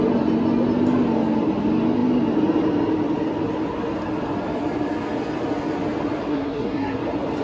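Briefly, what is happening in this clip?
Steady low mechanical drone from a remote-control model bridge-laying tank.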